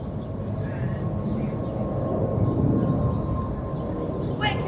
Dell Park, London - Dell Park playground
kids playing in the park